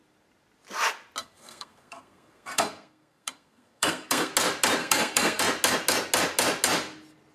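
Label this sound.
hammer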